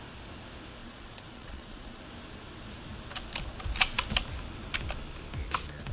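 Computer keyboard and mouse clicking: an irregular run of sharp clicks starting about halfway through, over a low steady hum.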